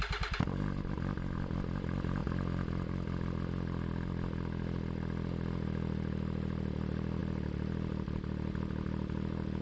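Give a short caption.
2017 MV Agusta Dragster 800 RR's inline three-cylinder engine cold-started through a Competition Werkes slip-on exhaust.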